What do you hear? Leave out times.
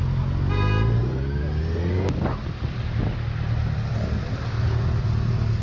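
Motorcycle running on the road with a steady low rumble.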